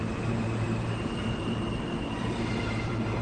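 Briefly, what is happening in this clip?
New York City subway train running at the station platform: a steady low rumble and hum.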